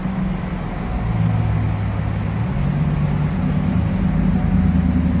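Steady low hum of a vehicle engine running at idle, its pitch shifting slightly a couple of times, over a broad background rush.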